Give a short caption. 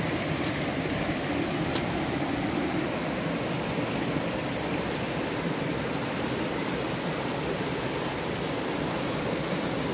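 Steady rushing noise with no tone to it, broken by a few faint clicks.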